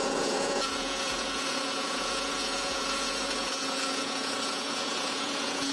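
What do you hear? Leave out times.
Billion mixer grinder motor running at speed with a stainless steel jar full of Pulse hard candies, a steady motor whine under the loud rattling and grinding of the candies.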